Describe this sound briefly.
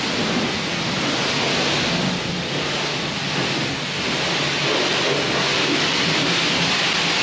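High-pressure car-wash spray wand blasting water onto a dirt bike: a steady hiss of spray that runs unbroken.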